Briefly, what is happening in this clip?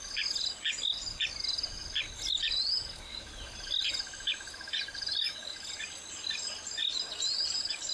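Bush ambience of insects chirping in quick repeated pulses and birds giving many short, sharp calls.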